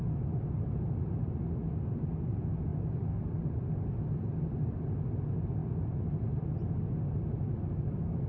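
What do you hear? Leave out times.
Steady cabin noise inside an Airbus A350-900 in cruise: an unbroken low rumble with a rush of air above it.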